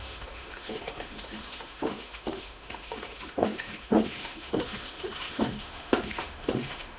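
Water pouring from a plastic gallon jug into a stainless steel pressure-cooker pot of chicken bones, glugging at about two a second from about one and a half seconds in as air bubbles back into the jug.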